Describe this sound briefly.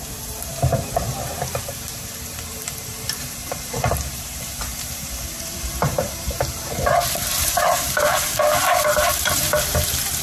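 Minced garlic frying in hot oil in a pan: sporadic pops and crackles.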